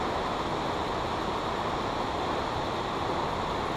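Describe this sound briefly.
Steady wind rushing over an open snowfield: an even hiss with no distinct events.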